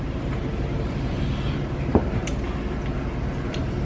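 A steady low background hum, with one short click a little after two seconds and two fainter ticks later.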